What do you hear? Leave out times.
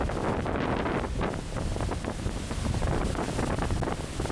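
Storm surf breaking and churning over low rocks, a loud continuous rush of water, with strong wind buffeting the microphone.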